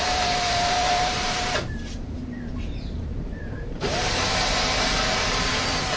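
Cordless drill running in two bursts of about two seconds each, boring a hole through the trunk of a Japanese maple bonsai for a thread graft. Each run rises briefly in pitch as it spins up and then holds a steady whine.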